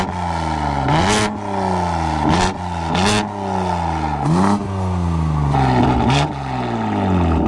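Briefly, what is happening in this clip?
BMW G80 M3's twin-turbo inline-six, fitted with an equal-length valved exhaust and free-flow downpipes, revving at a standstill.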